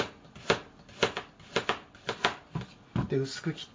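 A kitchen knife slicing a raw carrot into thin rounds on a cutting board, each stroke ending in a sharp tap of the blade on the board, about two cuts a second.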